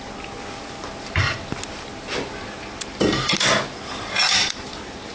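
Clinks and knocks of kitchenware being handled on a countertop: several sharp hits after a quiet start, the loudest about four and a half seconds in.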